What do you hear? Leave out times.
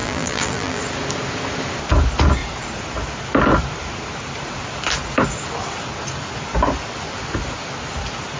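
Kitchen knife cutting a green pumpkin on a wooden chopping board: irregular sharp knocks and thuds as the blade goes through the rind and hits the board.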